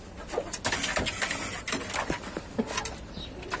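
Chickens in a wooden pen making low, soft calls, with scattered light clicks and knocks.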